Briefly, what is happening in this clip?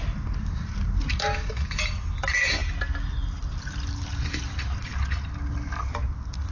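Water poured from a metal flask into a small metal camping pot, with clinks and knocks of metal on metal as the flask and pot are handled.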